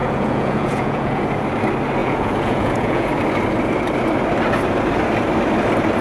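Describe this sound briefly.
Steady cabin noise of a Renault van driving on an asphalt road: engine running and tyres rolling.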